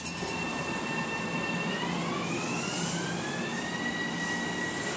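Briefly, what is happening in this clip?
Bombardier M7A electric train pulling out of the station: its motors whine, gliding up in pitch in steps as it picks up speed, over the steady rumble of the cars rolling past.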